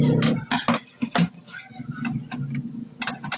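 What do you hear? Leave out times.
Hand work on an opened LED monitor's sheet-metal chassis and power-supply board, with a screwdriver and bare hands: scattered clicks, scrapes and metal knocks.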